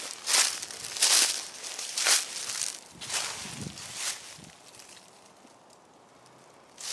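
Footsteps crunching through dry fallen leaves at a steady walking pace, about one step every two-thirds of a second, stopping about four seconds in.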